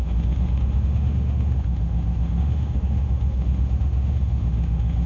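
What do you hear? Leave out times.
Chevy 383 stroker V8 of a Model T bucket hot rod running through open headers while the car drives slowly, a loud, steady exhaust note with no change in revs.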